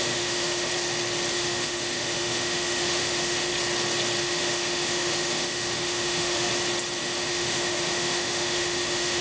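CNC cylindrical grinder grinding a steel shaft under a flood of coolant: an even hiss of spraying coolant and wheel on metal over a steady machine hum and a higher whine, unchanging throughout.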